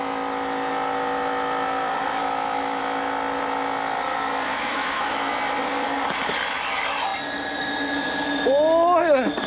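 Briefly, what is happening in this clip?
Lapidary saw running with its blade grinding through a rough jade-bearing stone, a steady motor whine with held tones that shift a little now and then.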